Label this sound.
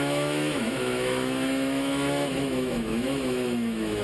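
car engine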